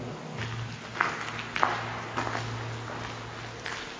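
Slow footsteps on the tunnel floor, a step about every half second, over a faint low steady hum.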